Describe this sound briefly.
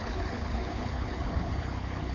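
Vauxhall Vivaro van's diesel engine idling steadily.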